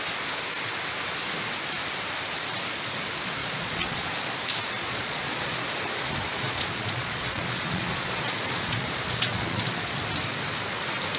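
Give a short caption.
Steady rain pouring down on trees and foliage, an even hiss of falling water throughout.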